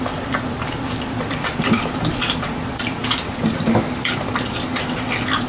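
Close-miked chewing of a cheese-sauce-covered, Hot Cheetos-crusted fried turkey leg: irregular wet clicks and mouth smacks, several a second at times, with pauses between.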